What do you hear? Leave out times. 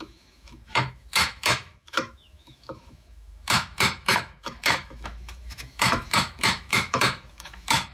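Wood chisel struck with a mallet, chopping out a mortise: sharp wooden knocks, some single and some in quick runs of several blows.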